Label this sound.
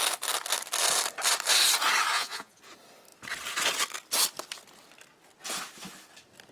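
tissue paper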